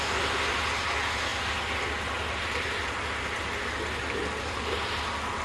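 Car tyres hissing on a slushy, snow-covered road as the car drives off, a steady rushing noise that slowly fades.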